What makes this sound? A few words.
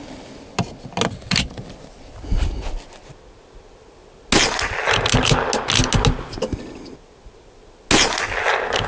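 rifle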